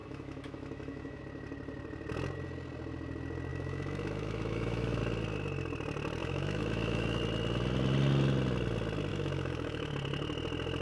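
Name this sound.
truck engine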